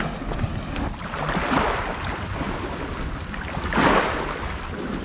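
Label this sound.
waves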